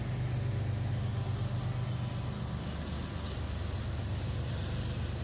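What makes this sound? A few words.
freight train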